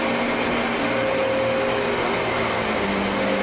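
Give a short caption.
Dyson DC33 Multi Floor upright vacuum cleaner running steadily while being pushed back and forth over carpet. It makes a continuous rushing noise with a steady high whine, and its level and lower pitch waver slightly with each stroke.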